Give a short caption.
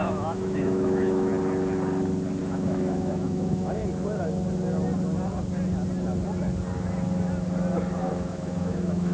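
Distant shouting and calling voices from a soccer field, heard in bursts, over a steady low drone that runs throughout.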